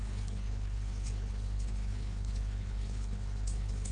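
Computer keyboard being typed on: scattered light keystrokes, with a quicker run of them near the end, over a steady low hum.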